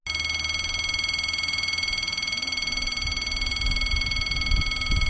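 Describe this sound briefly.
Level-crossing warning bell ringing steadily while the red-and-white barrier lowers.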